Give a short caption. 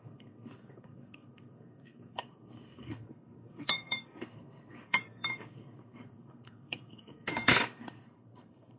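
Eating crunchy cereal: a spoon clinks against the bowl at irregular moments, with crunching and chewing between the clinks.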